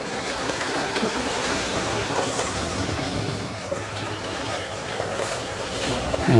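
Small waves washing and trickling over a rocky shoreline as an even wash of water noise. Near the end a steady low hum with overtones starts abruptly and is the loudest sound.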